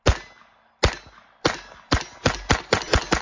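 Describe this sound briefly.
Taurus TX22 Compact .22 LR semi-automatic pistol firing about a dozen shots.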